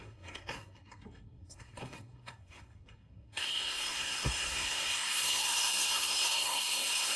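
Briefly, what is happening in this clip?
Electric angle grinder with a cutting disc slicing through a ceramic wall tile. After a few light knocks and clatter.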